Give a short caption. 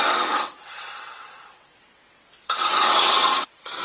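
A person snoring.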